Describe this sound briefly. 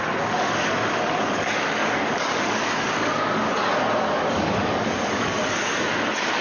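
Steady din of an ice hockey game in an indoor rink: indistinct voices of spectators and players over the general noise of play.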